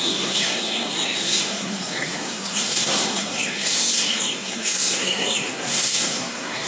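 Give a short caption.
Pencil drawing lines on paper.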